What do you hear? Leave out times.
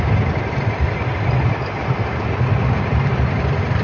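Engine of a Class 31 diesel locomotive (English Electric V12) running with a steady low rumble as it hauls a Network Rail test train along the platform.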